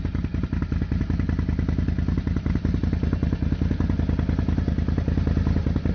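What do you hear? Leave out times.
Can-Am Renegade 650 XXC's Rotax 650 V-twin engine idling steadily through a Yoshimura aftermarket exhaust.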